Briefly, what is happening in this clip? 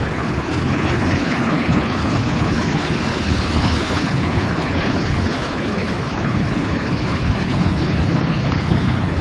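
Airbus A320-216's CFM56 turbofan engines passing overhead at altitude.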